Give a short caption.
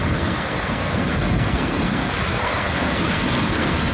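Ocean surf breaking on a sandy beach.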